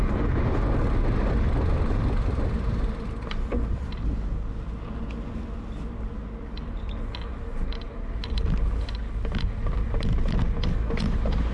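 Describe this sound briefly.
Street noise recorded from a moving bicycle: a steady, heavy rumble of the ride and passing road traffic.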